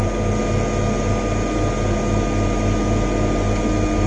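Flashforge Dreamer NX 3D printer running while its extruder loads filament through the hot nozzle: a steady whir of fans with a low throbbing pulse about five times a second.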